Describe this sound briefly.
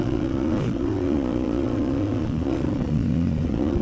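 2007 KTM 250 EXC-F's single-cylinder four-stroke engine running under way, holding steady for stretches.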